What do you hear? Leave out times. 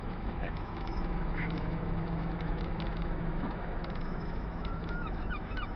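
Low street background noise with a steady hum and scattered handling clicks from clothing brushing the phone.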